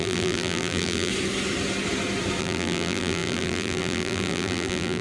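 Kitchen tap running steadily into a cooking pot, filling it with water for rice. It stops shortly before the end, followed by a soft knock.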